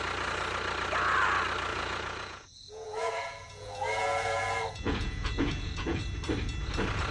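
An engine idles steadily, then stops. Two blasts of a steam train whistle follow, the second longer, and an engine sound comes back with a regular knock about three times a second.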